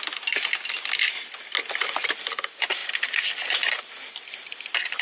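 Irregular light clicks, taps and scrapes of a hand tool worked around the engine bay, probing the oil pressure sensor port for its screen.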